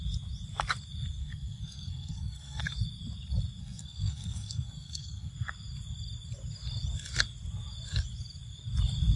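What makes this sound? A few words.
insects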